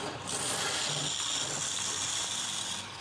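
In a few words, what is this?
wood lathe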